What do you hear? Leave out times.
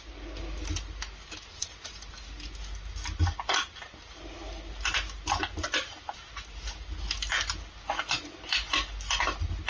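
Transfer tape being peeled away from the backing sheet of a cut vinyl decal.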